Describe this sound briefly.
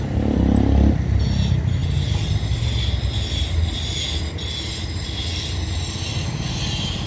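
Street traffic: a steady low engine rumble.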